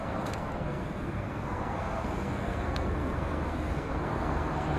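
Steady outdoor rumble of traffic noise, with a low hum that grows slightly louder near the end as a distant EF66 electric locomotive and its container freight train approach.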